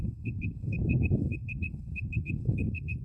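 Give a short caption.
Common quail calling.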